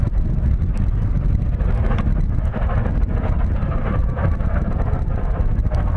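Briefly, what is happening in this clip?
LMS Black Five 4-6-0 steam locomotive 44871 working a passenger train away on departure: steady exhaust and train rumble, low and even, with no breaks.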